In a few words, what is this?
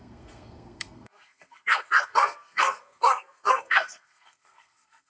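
dog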